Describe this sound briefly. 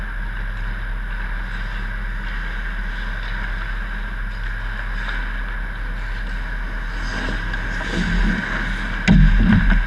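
Ice hockey play in an indoor rink.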